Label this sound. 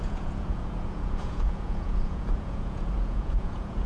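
palm frond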